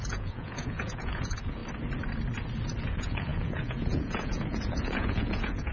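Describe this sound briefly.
Mountain bike rolling down a rocky dirt trail: a steady crackle and crunch of knobby tyres over dirt, gravel and loose stones, with the bike rattling and clattering over the bumps.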